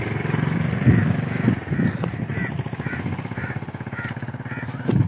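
A small engine running steadily with a fast, even beat, with a few sharp clicks about four to four and a half seconds in.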